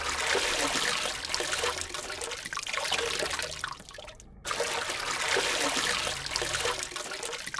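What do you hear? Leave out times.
Trickling, splashing water.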